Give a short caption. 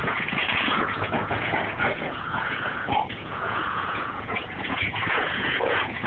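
Dogs at play.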